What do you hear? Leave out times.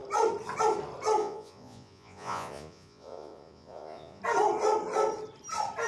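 Shelter dogs barking in quick runs of short barks.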